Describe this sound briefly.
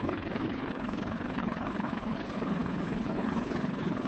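Sikorsky CH-53 heavy-lift helicopter flying with a slung load.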